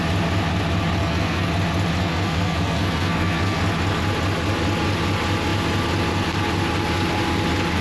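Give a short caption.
A vehicle engine running steadily.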